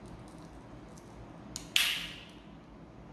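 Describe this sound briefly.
Victorinox SwissChamp Swiss Army knife tools snapping into place against their backsprings.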